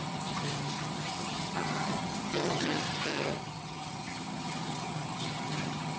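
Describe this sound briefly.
Water running from a kitchen tap into a blender jar to rinse out leftover curry paste, over a steady electrical hum.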